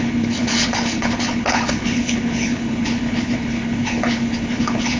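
Marker pen writing on a whiteboard: faint short scratching strokes, with a single sharp tap about a second in, over a steady low hum.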